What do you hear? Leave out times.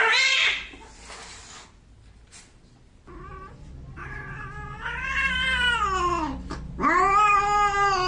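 Cats caterwauling while mating: long, drawn-out yowls.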